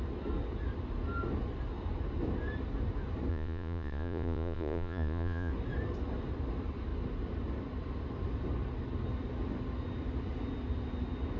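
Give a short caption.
Running noise heard inside the passenger car of a JR East E217 series electric commuter train at steady speed: a continuous rumble of wheels on rail with a faint steady high tone and occasional rail clicks.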